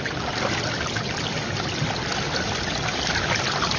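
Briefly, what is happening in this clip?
Shallow water trickling and splashing, a steady rushing with many small splashes and drips scattered through.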